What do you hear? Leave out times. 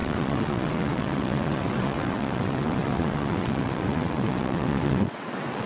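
Whitewater rapids of the upper Niagara River rushing steadily, with wind buffeting the microphone.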